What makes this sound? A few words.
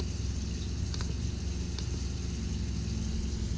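water pump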